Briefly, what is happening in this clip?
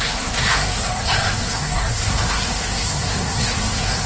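Restaurant kitchen at work: a steady sizzling hiss over a low hum.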